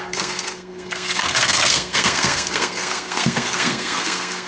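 Aluminium foil crinkling and crackling as a crumpled foil cover is pulled off a roasting pan, loudest about two seconds in.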